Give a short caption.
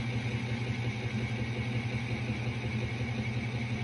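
Small benchtop metal lathe switched on and running at a steady speed, a constant hum with a higher whine from its motor and gearing, as it turns an aluminium part for a facing cut.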